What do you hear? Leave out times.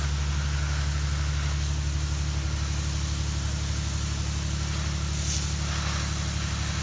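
A soft-wash sprayer rig's pump motor running steadily with a low hum, while the spray hisses, swelling and fading as it plays over a surface.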